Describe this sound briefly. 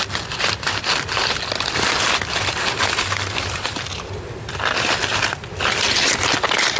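Dry leaf litter crackling and rustling as a gloved hand moves through it around a ground nest of eggs, in irregular spells with short lulls.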